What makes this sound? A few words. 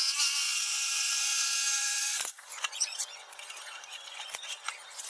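jigsaw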